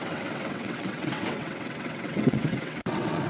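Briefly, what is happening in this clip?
Vehicle engine running steadily while driving slowly over rough pasture, with occasional knocks.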